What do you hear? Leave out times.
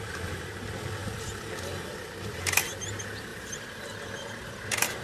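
Safari vehicle engine idling with a steady low rumble, with a few sharp clicks over it.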